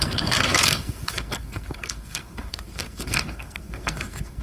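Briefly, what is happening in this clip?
Wooden toy subway train pushed by hand along wooden toy track: a run of irregular light clicks and rattles from its wheels on the track.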